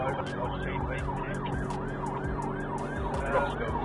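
Police car siren in fast yelp mode, heard from inside the pursuing police car: rapid rising-and-falling sweeps, about four a second, over a steady low hum from the car.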